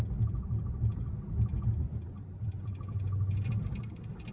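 Dodge Charger's V8 engine and exhaust droning low and steady while cruising at about 45 mph, with road rumble, heard inside the cabin.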